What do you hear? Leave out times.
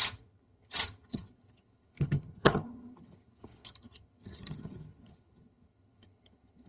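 Metal clinking and clanking as an ECM blower motor and its mounting bracket are handled and fastened.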